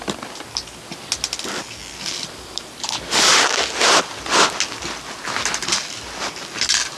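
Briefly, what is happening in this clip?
Hand squeezing and kneading glittery slime.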